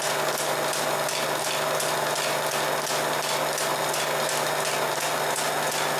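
Film projector running: a faint steady hum with a light, regular ticking, about three ticks a second.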